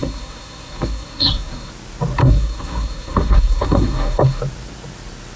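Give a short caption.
A squirrel moving about and feeding on a wooden rail right beside the microphone: irregular knocks, bumps and scrapes, some loud, as it handles seed and shifts against the wood and camera.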